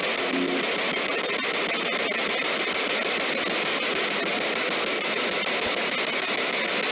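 Loud, steady radio static from a spirit box sweeping through stations, played through a small Altec portable speaker, with a few faint clicks from the sweep. It cuts off suddenly near the end.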